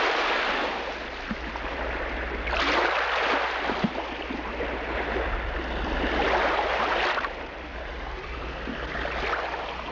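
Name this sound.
rushing noise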